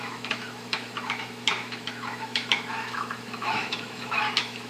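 Spoon stirring hot chocolate in a ceramic mug, clinking lightly against the mug's sides in irregular taps, a few a second.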